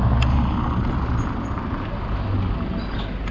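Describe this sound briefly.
Bicycle tyres rolling over brick paving, with a low rumble and wind on the microphone and a few sharp clicks.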